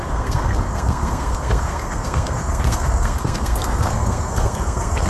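Soft footsteps on a dirt forest trail: a person walking with a small dog trotting ahead on a leash. The steps are faint, a scatter of light scuffs and ticks over a low background hiss.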